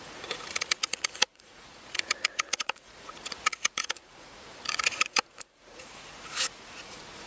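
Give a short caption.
Elbow adze hollowing the inside of a silver birch root bowl: short cutting strokes of the blade into the wood, coming in quick runs of crisp clicks with brief pauses between.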